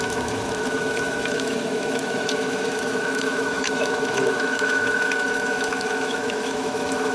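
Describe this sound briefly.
Diver propulsion scooter's motor running steadily underwater, a whine of several held tones over a light hiss, with scattered faint clicks.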